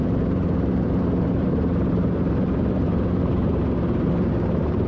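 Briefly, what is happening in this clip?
Robinson R22 Beta II helicopter in a hover, heard from inside the cockpit: the four-cylinder Lycoming piston engine and rotors give a steady drone with a constant low hum.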